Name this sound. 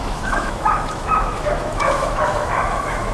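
animal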